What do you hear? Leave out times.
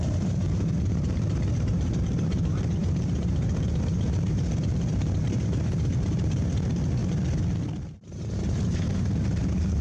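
Engines of a column of motorcycles, many of them large touring bikes, running as they ride slowly past.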